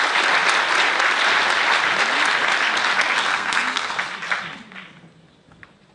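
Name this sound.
audience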